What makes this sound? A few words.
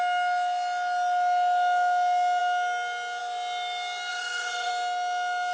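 tornado siren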